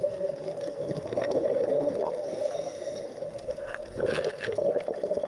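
Underwater sound through a diving camera's housing: water gurgling over a steady hum, with a louder burst of bubbling and crackling about four seconds in, from a scuba diver's exhaled bubbles.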